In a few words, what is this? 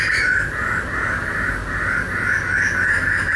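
bird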